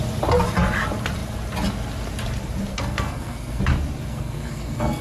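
Metal kitchen utensils clicking and tapping against a pan several times, over a light sizzle of tortilla chips frying in oil.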